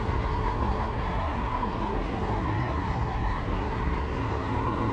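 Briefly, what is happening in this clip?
Racing kart engine running hard under throttle.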